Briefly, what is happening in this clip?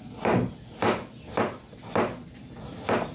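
Large kitchen knife chopping chayote on a cutting board.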